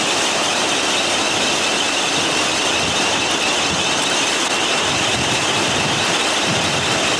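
Steady, even hiss of breaking surf and wind on the beach, with no distinct events.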